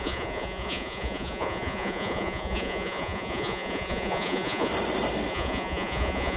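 Tap running a steady stream into a sink: an even hiss, with a few faint ticks over it.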